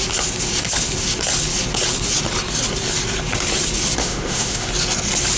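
Trading cards being handled and flipped through by hand: soft, irregular clicks and slides of card stock, over a steady low hum.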